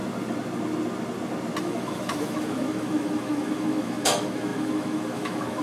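A few light metal clinks of a utensil against a metal sauté pan and plate as chicken pieces are lifted out and plated, the sharpest about four seconds in, over a steady machinery hum.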